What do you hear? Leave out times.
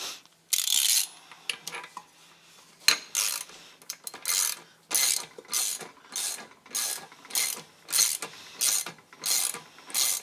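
Ratchet wrench tightening a propeller nut onto an outboard's prop shaft.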